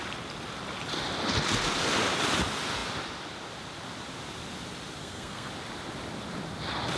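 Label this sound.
ocean waves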